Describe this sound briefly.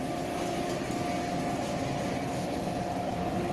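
Steady mechanical hum with one steady mid-pitched tone running through it, slowly growing a little louder.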